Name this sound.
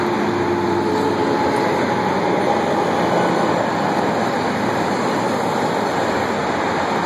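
road traffic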